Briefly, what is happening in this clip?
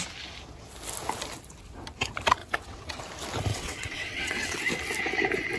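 Dogs chewing and crunching treats, faintly.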